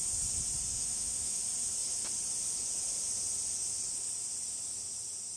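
A steady, high-pitched hiss of insects droning in summer garden greenery, slowly fading toward the end.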